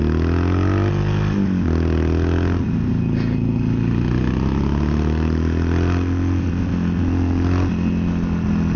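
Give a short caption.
Harley-Davidson V-twin motorcycle engine accelerating through the gears from the rider's seat, its pitch climbing and dropping back at each upshift, with wind rushing past.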